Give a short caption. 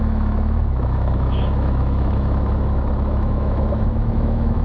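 BMW R1200 GS Adventure's boxer-twin engine running under way on a dirt trail, its pitch rising and falling a little with the throttle over a steady low rumble.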